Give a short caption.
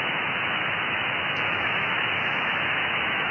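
Icom IC-7610 receiver hiss on the 17 m band in upper sideband: steady band noise cut off above about 3 kHz by the receive filter, with no station heard answering a check of whether the frequency is in use.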